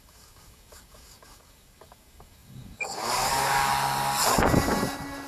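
Small propeller motor of an RC rotary-wing model aircraft starts suddenly about three seconds in and runs at full power for the launch, with one sharp thump partway through. The sound then thins to a steady hum as the model flies away.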